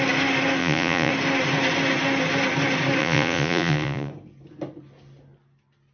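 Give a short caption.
Electric mixer grinder running at full speed, blending boiled chicken breast and water in its steel jar with a steady motor whine.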